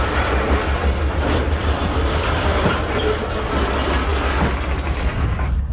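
Loaded iron-ore gondola wagons rolling past at close range, their steel wheels running over the rails in a dense, steady noise that cuts off abruptly near the end.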